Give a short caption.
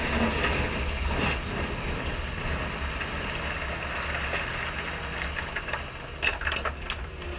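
Caterpillar 320E excavator working: its diesel engine drones steadily while the hydraulics whine up and down as the boom and swing move.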